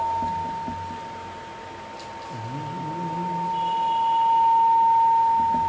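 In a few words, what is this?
tone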